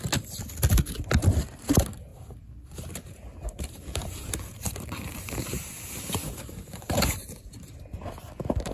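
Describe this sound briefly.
Hands handling a wooden toy train car and its cardboard packaging.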